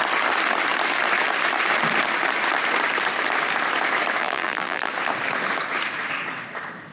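Audience applauding, with single claps close by standing out of the crowd's clapping; the applause dies away over the last couple of seconds.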